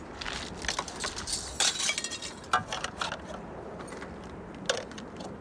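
Metal pots, cups and utensils clinking and knocking against each other as they are washed by hand in a plastic tub of soapy water, with some splashing.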